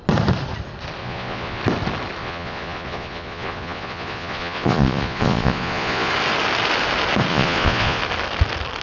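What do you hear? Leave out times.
Aerial fireworks show: scattered sharp bangs of bursting shells.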